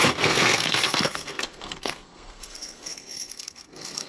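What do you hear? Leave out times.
A handful of steel nails rattling and clinking as they are scooped out of a plastic tub.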